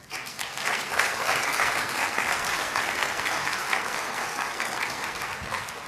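Audience applauding, swelling in the first second and dying away near the end.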